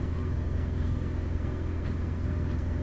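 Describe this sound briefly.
Steady low electrical hum with faint hiss.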